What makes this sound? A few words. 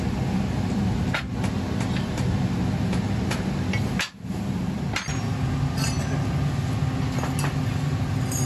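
hand tool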